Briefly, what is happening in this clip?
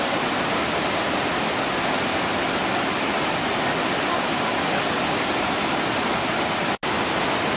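Vazhachal Falls in monsoon spate: a steady rush of muddy whitewater pouring over and around rocks.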